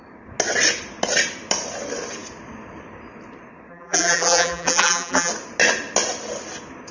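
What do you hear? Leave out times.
Steel spoon clinking and scraping against steel cookware as cooked tomatoes are spooned from the pan into a stainless-steel mixer-grinder jar.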